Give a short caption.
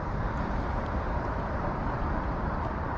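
Steady outdoor background noise with a low rumble, with no single event standing out.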